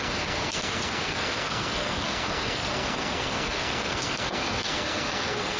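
Light clicks of fingers pressing stick-on pearls onto a wax pillar candle: one sharp click about half a second in, then a few small clicks near the end, over a faint steady hiss.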